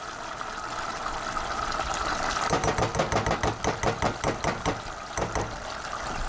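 Hoisin sauce and oil sizzling and bubbling in a saucepan on low heat, with peanut butter just spooned in. There is a stretch of quick clicks and pops in the middle.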